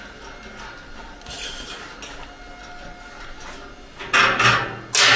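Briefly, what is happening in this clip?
A few sharp metallic clanks and clinks, each ringing briefly, as a caster wheel is knocked into place against an aluminum table frame.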